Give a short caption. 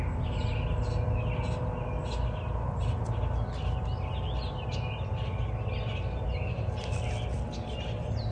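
Small birds chirping and calling in the background, many short high chirps throughout, over a steady low hum.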